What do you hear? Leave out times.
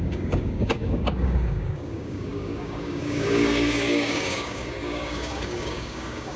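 A vehicle passing on the street.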